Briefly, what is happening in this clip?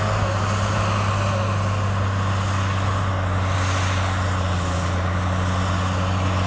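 Heavy earthmoving machine's diesel engine running steadily at a constant low pitch.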